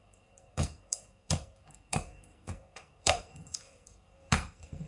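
Homemade glue slime being pressed and stretched by hand on a table, giving off a string of sharp, irregular clicks and pops as air pockets burst and the slime pulls away from the fingers and tabletop.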